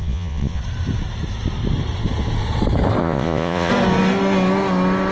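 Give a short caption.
Snowmobile engine coming in across the ice with wind buffeting the microphone.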